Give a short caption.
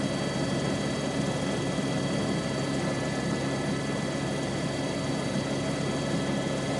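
Cabin noise inside an Airbus H125 (AS350 B3e) helicopter in flight, its single turboshaft engine and rotors giving a loud, steady drone with several high whining tones over a low hum.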